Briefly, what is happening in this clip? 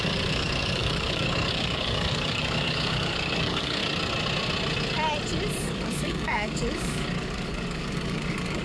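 Vehicle engine running steadily at low speed, heard from inside the cab.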